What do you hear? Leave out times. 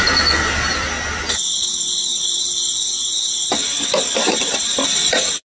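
A steady low rumbling noise.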